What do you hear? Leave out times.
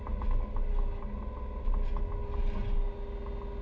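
Takeuchi TB235 mini excavator heard from inside its cab: the diesel engine runs steadily while the hydraulics work the boom and bucket, with a tone that comes and goes in spells as the levers are moved. Occasional clunks and knocks from the machine.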